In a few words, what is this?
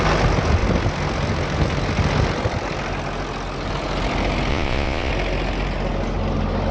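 tractor engine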